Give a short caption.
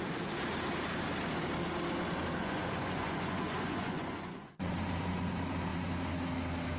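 Kubota rice combine harvester working at full load, its engine and threshing machinery making a loud, steady mechanical din as it cuts the crop.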